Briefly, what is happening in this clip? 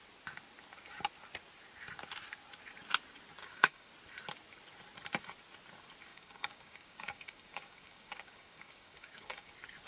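Domestic cat eating raw meat from a plastic bowl.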